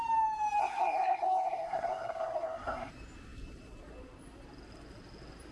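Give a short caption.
A whistle-like pitched tone slides up and back down.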